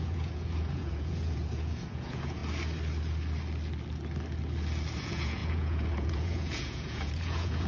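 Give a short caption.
Cloth squeezed and kneaded by rubber-gloved hands in a tub of thick, foamy detergent-and-bleach suds: wet squelching and sloshing, with sharper squelches now and then, over a steady low rumble.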